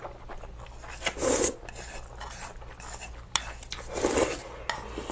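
Close-up eating sounds of mul-naengmyeon: noodles slurped in, then cold broth sipped from a small bowl, with two louder slurps about one and a half and four and a half seconds in. Light clicks of chopsticks and dishes run between them.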